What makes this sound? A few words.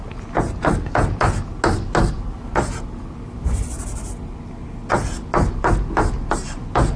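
chalk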